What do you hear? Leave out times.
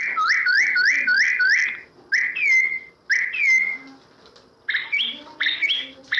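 Small songbird calling.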